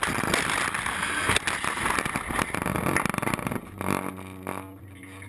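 Shopping cart rattling and clattering as it rolls fast down a bumpy, leaf-covered slope. About four seconds in it crashes onto its side with a thump, the rattling stops, and a steady low hum remains.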